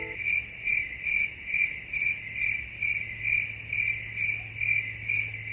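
Cricket chirping steadily, a little over two short chirps a second, faint.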